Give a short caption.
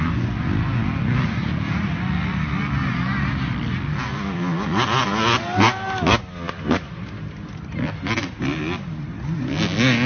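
Motocross dirt bikes racing past one after another, their engines revving up and down through the gears. The pitch rises and falls as each bike comes by.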